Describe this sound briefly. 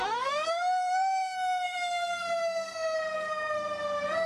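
Fire engine's diesel engine idling with a steady low rumble.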